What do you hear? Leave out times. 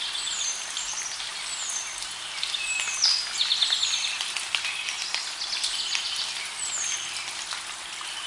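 Songbirds singing: a long series of short, high, down-slurred notes and several buzzy trills. Under them is a faint crackling patter from a pileated woodpecker digging with its bill into loose soil and a rotten buried root.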